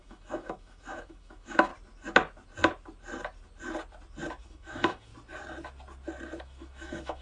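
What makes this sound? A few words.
spokeshave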